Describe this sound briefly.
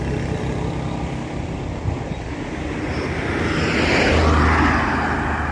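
Road vehicles driving past one at a time.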